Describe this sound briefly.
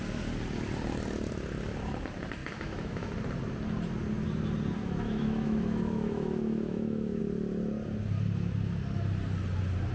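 City street traffic, mostly motorcycles and cars passing close by. Their engine notes slide in pitch as each one goes by.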